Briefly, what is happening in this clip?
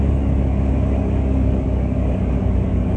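Cockpit sound of a Britten-Norman BN-2 Islander's twin piston engines droning on final approach, their steady tone fading as power comes back.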